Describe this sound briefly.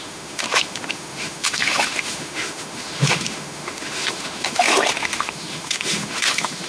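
A dog digging with its front paws in wet, muddy soil.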